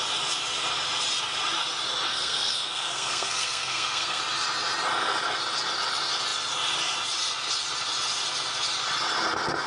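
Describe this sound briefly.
Large oxy-propane torch flame running with a steady, loud hiss, heating a copper boiler firebox backplate for silver soldering.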